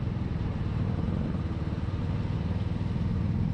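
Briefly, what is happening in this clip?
Go-kart engine running steadily, heard from an onboard camera on the kart as it pulls away and rolls along the track at low speed.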